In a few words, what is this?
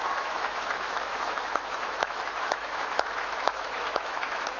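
applause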